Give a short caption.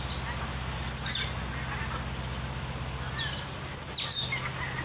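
Background birdsong: many short bird calls and chirps, some gliding in pitch, scattered throughout over a steady low hum.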